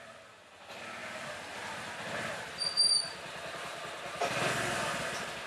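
Motorcycle engine coming closer and pulling up, growing louder until it is loudest near the end, then easing off as it stops. A brief high chirp sounds about two and a half seconds in.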